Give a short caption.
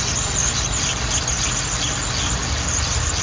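Hot air rework station blowing at full airflow and 480 degrees over an IC's pins: a steady hiss with a high wavering whistle, over a low hum.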